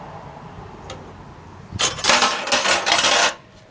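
About two seconds in, a burst of metallic clinking and clattering lasting about a second and a half: metal parts or tools being handled and knocked together.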